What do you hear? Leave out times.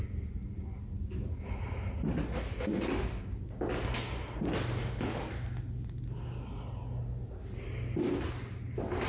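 Footsteps on a hardwood floor.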